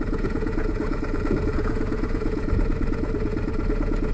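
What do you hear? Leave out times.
Boat's outboard motor idling steadily.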